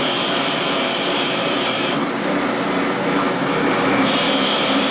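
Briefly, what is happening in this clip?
Emcoturn 120 CNC lathe turning a metal part: the spindle motor runs steadily while a high hiss of cutting comes and goes with each roughing pass, about five passes with short pauses between them as the tool steps over.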